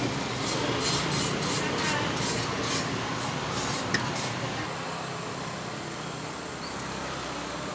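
Bamboo skewers of blood rice cake being handled: skewers and cakes rattling and rubbing against each other and a stainless-steel bowl, a run of light clicks and rustles in the first half. Under them runs a steady hum of street noise.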